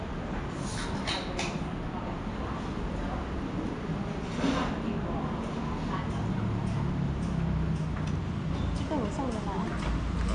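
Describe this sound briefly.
Eating-house ambience: background chatter of other diners over a steady low rumble, with occasional sharp clicks as crab shell is picked apart at the table.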